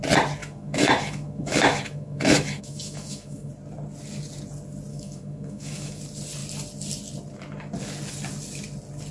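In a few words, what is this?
knife chopping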